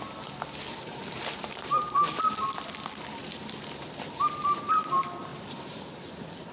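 A bird's short whistled phrase of a few quick notes, repeated three times about every two and a half seconds. Scattered knocks and rustles come from young toque macaques handling the camera, tripod and furry microphone windshield.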